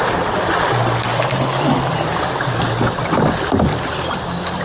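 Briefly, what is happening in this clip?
River water rushing and splashing around a plastic kayak running a shallow riffle, with a few sharp knocks against the hull.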